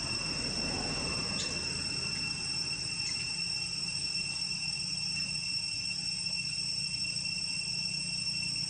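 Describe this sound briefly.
Steady, unbroken high-pitched drone of insects, cicadas or crickets, in the forest, with an occasional faint click.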